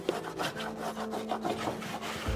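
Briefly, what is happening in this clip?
Stiff brush scrubbing dry grass clippings off the underside of a Husqvarna Automower robotic lawn mower, in quick repeated scratchy strokes.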